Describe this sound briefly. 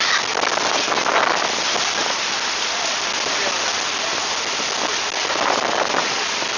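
Steady rushing hiss aboard a moving ferry, water washing past the hull mixed with wind, swelling in a few louder surges.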